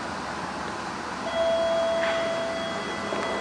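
Old ASEA traction elevator at a landing: a steady high tone with fainter overtones starts abruptly about a second in and holds, with a few faint clicks over a low room hum.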